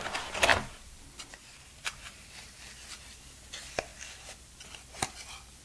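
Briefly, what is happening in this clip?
Handling noise of phone accessories being taken from their cardboard box.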